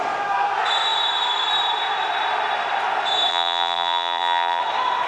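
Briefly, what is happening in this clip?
Many overlapping voices of players and staff shouting and celebrating on the pitch after a match win, no words clear.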